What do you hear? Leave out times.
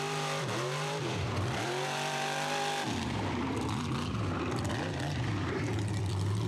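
Mud racing super truck's engine revving hard and unevenly as the truck drives through the mud course.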